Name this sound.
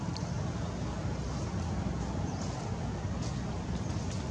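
ambient noise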